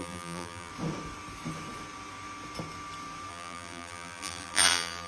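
Kenwood stand mixer running steadily at its lowest speed. A hand whisk clicks against a bowl just after the start and knocks again about half a second in, and a short scraping rustle comes about four and a half seconds in.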